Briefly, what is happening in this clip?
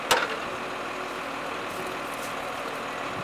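New Holland TM130 tractor engine running steadily.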